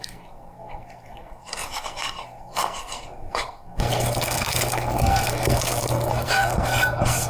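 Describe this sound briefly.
Kitchen food-preparation sounds.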